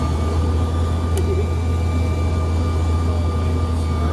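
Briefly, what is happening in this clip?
Cabin noise of a Canadair CRJ-700 regional jet in flight: a loud, steady low rumble with a constant whine from its rear-mounted GE CF34 turbofan engines, and fainter higher tones that drift slightly in pitch.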